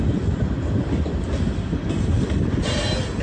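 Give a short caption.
Loaded covered hopper cars of a long freight train rolling past on the rails: a steady low rumble with the clack of wheels over the rail joints.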